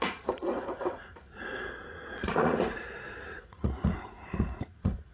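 An electric hot plate and its power cord and plug being handled: scattered clicks and knocks, a stretch of scraping with a sharp click about two seconds in, then a few dull thumps near the end.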